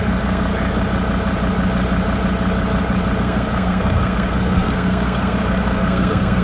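A vehicle's engine idling with a steady, even hum.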